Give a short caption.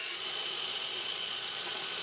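Burr King Model 760 belt grinder running with a steel mower blade pressed against its abrasive belt for sharpening: a harsh, steady grinding hiss that swells and eases a few times as the blade is worked across the belt.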